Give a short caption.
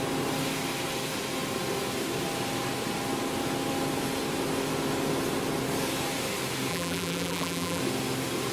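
Hammer mill running steadily while crushing palm kernel shells: a constant loud machine hum with several steady tones under a continuous hiss of grinding.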